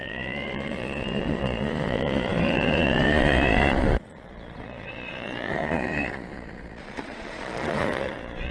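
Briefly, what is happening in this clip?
Evolve Bamboo GT electric longboard rolling over rough asphalt. The wheels rumble, and the motors whine in pitch glides that rise and fall as the board speeds up and slows.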